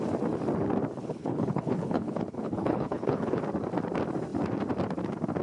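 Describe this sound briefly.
Wind buffeting the microphone over the rush of water along the hulls of a WindRider 16 trimaran sailing through chop. The noise is steady and flickers with the gusts.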